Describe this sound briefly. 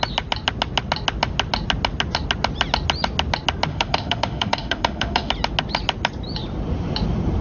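Drumsticks tapping a drum practice pad in a steady, even rhythm of sharp strokes.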